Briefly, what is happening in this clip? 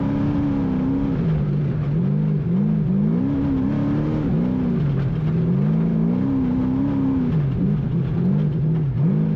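Off-road trophy truck engine revving hard at racing speed, its pitch climbing and dropping again and again as the throttle is worked over the terrain, over a constant rush of wind and road noise.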